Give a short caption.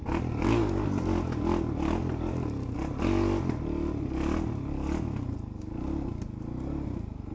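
Suzuki DR-Z400 single-cylinder four-stroke engine running and revving up and down as the bike is ridden off-road.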